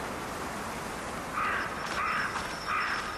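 A crow caws four times in quick succession from about halfway in, over a steady hiss of wind-like background noise.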